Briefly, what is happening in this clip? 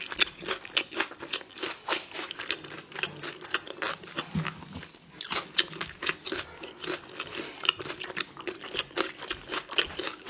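Close-miked chewing of a mouthful of taco roll (a soft tortilla wrap).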